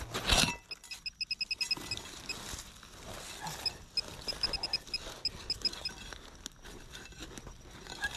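Handheld metal-detecting pinpointer probed into a dig hole, beeping in quick high-pitched pulses that slow and become intermittent before stopping about five seconds in, signalling metal close by in the soil. Soil, roots and dry grass are scraped and rustled by hand and digging knife, with one loud scrape about half a second in.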